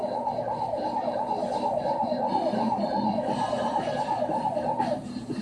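A siren-like warbling tone, sweeping up and down about three times a second, playing from a television's soundtrack over lower background sound; it stops about four and a half seconds in.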